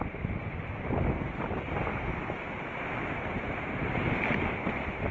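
Wind buffeting an action camera's microphone, over surf breaking and washing around the kiteboarder in shallow water.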